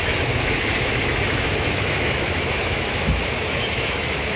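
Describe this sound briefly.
Heavy rain pouring down on a street as a steady, even rush of noise.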